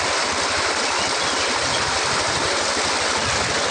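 Water gushing from the end of a pipe and splashing onto rocks in a small brook that cascades alongside: a steady rushing splash.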